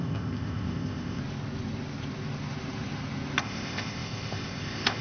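A steady low mechanical hum in the background, with a few sharp clicks and taps as small-engine carburetor and air cleaner parts are handled, the clearest about three and a half seconds in and two more near the end.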